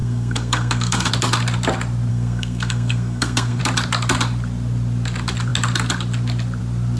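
Typing on a computer keyboard in several bursts of quick key clicks with short pauses between them, over a steady low hum.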